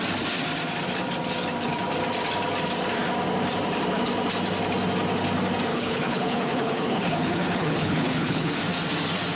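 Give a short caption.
Horizontal feed pellet mill running under load, pressing feed into 8 mm pellets. It makes a loud, steady machine hum, with several held tones over a dense rushing noise.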